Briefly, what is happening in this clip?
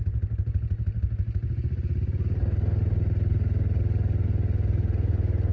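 Small engine running steadily with an even low beat.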